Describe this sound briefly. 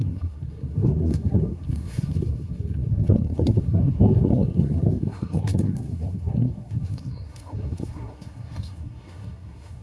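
Footsteps on soft sandy soil while walking, with wind rumbling in gusts on the microphone.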